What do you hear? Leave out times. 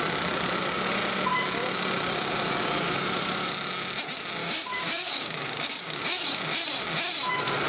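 Several radio-controlled Traxxas Slash short-course trucks racing, their motors whining up and down in pitch as they speed up and slow down, over a steady hiss.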